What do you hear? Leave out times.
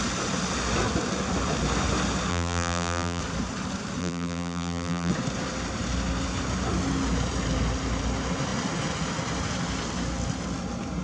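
Caterpillar 320D2 GC excavator's diesel engine running steadily under digging load.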